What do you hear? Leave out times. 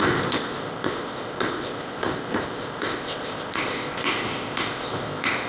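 Chalk clicking and tapping against a chalkboard with each stroke of handwriting.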